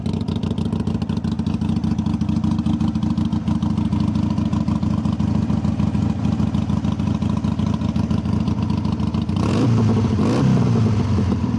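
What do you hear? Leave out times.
A 2016 Harley-Davidson Sportster 883 Low's fuel-injected V-twin idling steadily through staggered Vance & Hines exhaust pipes.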